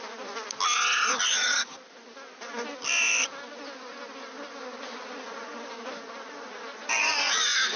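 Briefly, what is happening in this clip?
Flies buzzing steadily.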